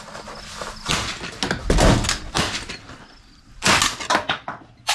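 A series of sharp knocks and thuds from a camper trailer: footsteps and its door as someone moves through the doorway with a shotgun. There are about five of them over a few seconds, the loudest a little before four seconds in.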